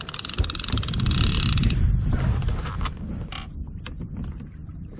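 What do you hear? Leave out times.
Fishing reel's drag clicking rapidly as a hooked fish pulls line off, in two runs.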